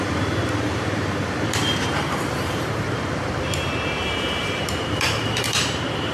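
A slotted metal spoon stirring rice pudding in a metal pot, clinking against the pot sides a few times, sharpest about five and five and a half seconds in, over a steady low hum.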